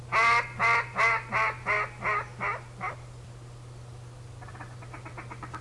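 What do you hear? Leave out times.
A duck call with a burnt-hedge (Osage orange) wood barrel and acrylic insert being blown in demonstration: single quacks.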